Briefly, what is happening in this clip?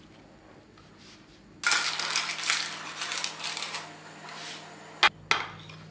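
Metal spoons scooping a crisp baked potato rose out of a parchment-lined ceramic baking dish.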